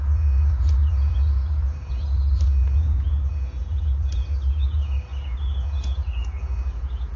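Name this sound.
wind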